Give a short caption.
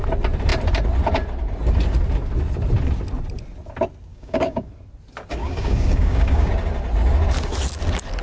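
Classic car engine running on one of its first runs after sitting seven years.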